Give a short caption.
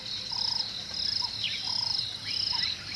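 Outdoor chorus of calling insects and frogs.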